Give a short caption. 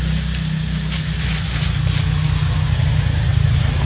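A motor engine running steadily, its hum fading gradually.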